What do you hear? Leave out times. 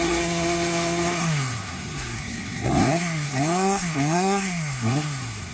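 Gas chainsaw idling.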